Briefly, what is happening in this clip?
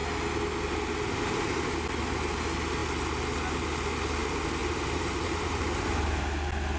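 Heavy diesel engines idling steadily with a deep drone, from a Volvo soil compactor being loaded onto a self-loader truck.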